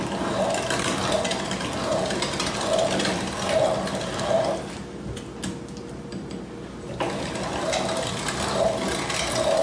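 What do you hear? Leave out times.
Hand-cranked metal meat grinder being turned by hand, its auger grinding chilled venison and pork.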